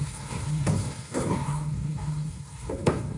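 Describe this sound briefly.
Sliced okra frying with a steady sizzle in a nonstick kadhai while a spatula stirs and tosses it, scraping and knocking against the pan several times.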